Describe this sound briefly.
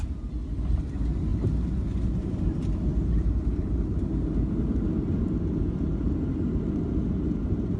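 Boeing 737 airliner touching down.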